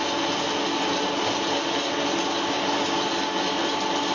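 Flat die wood pellet machine running: a steady mechanical drone with a constant hum.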